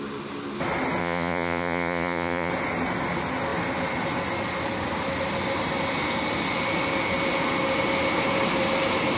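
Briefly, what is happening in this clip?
Turboprop engines of a taxiing C-27J Spartan, a steady propeller hum in several low tones.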